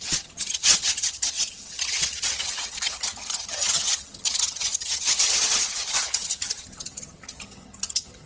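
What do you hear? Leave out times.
Thin plastic shopping bag crinkling and crackling in irregular bursts as a cat paws and bites at it from inside.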